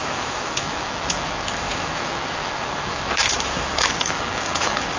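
Cat crunching at a pretzel: scattered sharp, crisp clicks, with a louder cluster about three and a half to four and a half seconds in.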